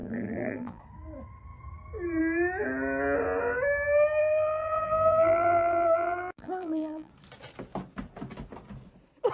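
Golden retriever howling with a tennis ball in its mouth. A short low grumble comes about half a second in, then a rising, wavering howl that settles into one long held note and breaks off sharply a few seconds later. A few short clicks and rustles follow.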